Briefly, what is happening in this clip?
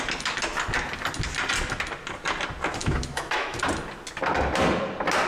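Front-door locks, bolts and latch clicking and rattling as the door is unlocked from inside, many knocks and clicks in quick succession.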